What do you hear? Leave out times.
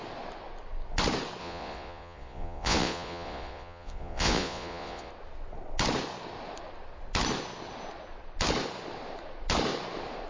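ATI Omni Hybrid AR-15 rifle fired semi-automatically.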